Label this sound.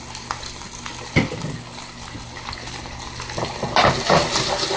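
frying pan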